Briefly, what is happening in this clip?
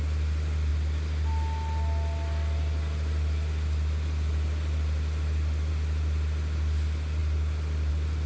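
Steady low hum of a stationary diesel train idling at the platform, running evenly without revving.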